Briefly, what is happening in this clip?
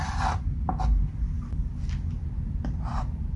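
Chalk pencil scratching on a chalkboard in many short, irregular strokes, tracing over written letters.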